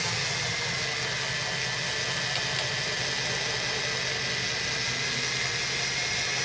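Electric drill running at a steady speed with a whine, turning a scissor jack's screw to press a small tire's sidewall down and break its bead off the rim. It starts just after the beginning and stops suddenly at the end.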